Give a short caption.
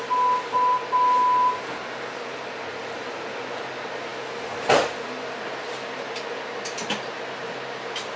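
Inside a VTA light rail car at a station: the door-closing warning sounds as four beeps at one high pitch, three short and a longer one, over the steady hum of the car's equipment.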